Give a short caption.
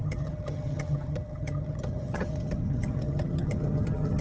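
In the cabin of an electric Citroën Berlingo.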